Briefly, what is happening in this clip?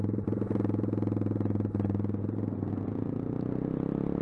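Kayo dirt bike engine running just after starting.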